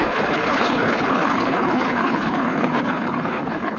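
RC model plane's landing-gear wheels rolling and scraping over rough pavement on a dead-stick rollout after its motor burned out: a steady rolling noise that fades near the end as the plane slows.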